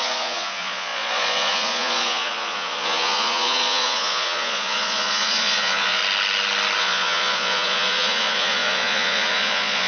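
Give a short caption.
A mud-bog truck's engine run hard, the revs swinging up and down.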